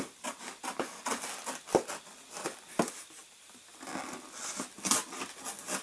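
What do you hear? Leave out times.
Scissors cutting and scraping along the taped seam of a cardboard shipping box, with rustling cardboard and irregular clicks.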